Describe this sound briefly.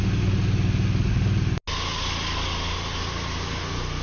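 BMW R1200 GS boxer-twin engine running loud.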